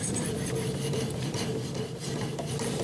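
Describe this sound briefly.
Ceramic hone on a Work Sharp Precision Adjust sharpener's guided arm, stroked up and down along the edge of a clamped knife: faint, repeated scraping strokes.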